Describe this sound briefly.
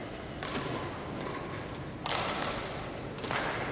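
Badminton rackets striking shuttlecocks with sharp thuds and swishes, over the constant echoing hum of a busy sports hall.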